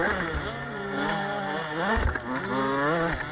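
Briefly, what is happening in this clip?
Motocross bike's engine under hard riding, its pitch climbing and dropping again and again with the throttle.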